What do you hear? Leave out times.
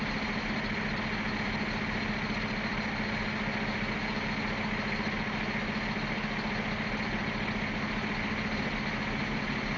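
Heavy equipment engine idling steadily, a constant hum with no revving or change.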